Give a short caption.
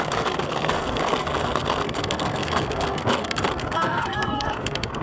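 Steady wind rush and airframe noise on a camera mounted on a human-powered aircraft during its run down the runway.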